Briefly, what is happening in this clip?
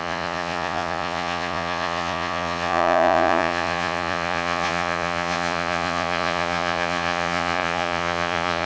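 WDM3A diesel locomotive hauling passenger coaches, running past and growing steadily louder as it approaches.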